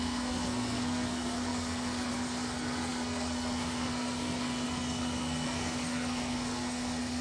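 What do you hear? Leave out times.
Hose-type pet blow dryer running steadily, a constant hum under rushing air, blowing on a cat's wet fur.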